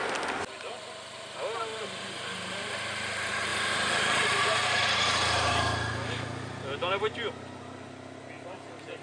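A motor vehicle passing by: its engine and tyre sound swells to a peak about four and a half seconds in and fades away over a couple of seconds. Short snatches of spectators' voices come before and after it.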